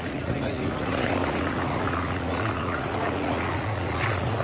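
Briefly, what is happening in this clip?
Hawker Hurricane's Rolls-Royce Merlin V12 engine running steadily as the fighter flies overhead, a constant low hum that neither rises nor falls.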